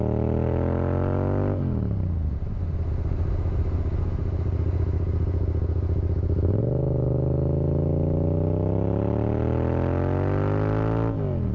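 Yamaha MT-07's parallel-twin engine through an aftermarket M4 exhaust, its revs climbing under acceleration, then dropping sharply about a second in and falling away as it slows. It runs low and steady for a few seconds, climbs again for about five seconds, and drops sharply once more near the end.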